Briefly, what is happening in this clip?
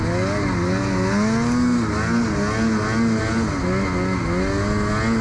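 Ski-Doo 850 snowmobile's two-stroke engine running under way, its pitch rising and falling constantly as the throttle is worked.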